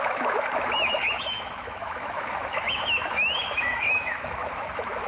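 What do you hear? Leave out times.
Water rushing and splashing off a turning wooden mill water wheel, a steady even noise.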